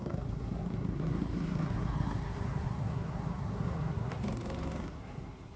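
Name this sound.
riding mower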